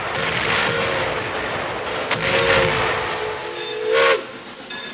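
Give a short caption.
Steam locomotive whistle blowing a series of blasts, a chord of several steady tones, over the hiss of steam.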